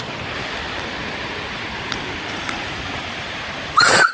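Steady hiss, then about four seconds in a Lunkenheimer steam whistle on a small fire-tube boiler, pulled by its cord, gives one short blast on a single clear note and starts a second.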